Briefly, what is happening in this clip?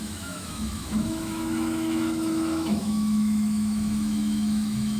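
Stepper motors of a MINGDA MD 666 3D printer whining as the print head moves while printing.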